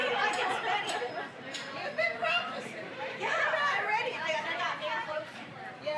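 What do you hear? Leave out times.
Only speech: voices talking.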